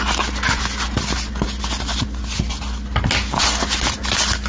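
Crumpled paper rustling as it is handled and dabbed with a round ink blending brush, with a few sharp crackles scattered through.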